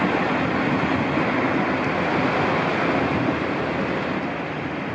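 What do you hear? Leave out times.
HSOR-100 diesel railcar pulling away under power: the diesel engine and the running gear on the rails make a steady, loud noise.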